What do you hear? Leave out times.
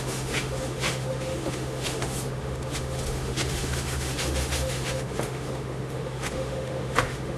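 Hands in disposable plastic gloves kneading and rolling cookie dough, with soft rustles and scattered light taps and pats on the bowl and countertop.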